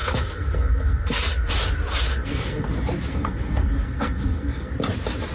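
Wooden rolling pin rolling out dough on a wooden board: rubbing, scraping strokes, with scattered light knocks and clicks of the pin against the board.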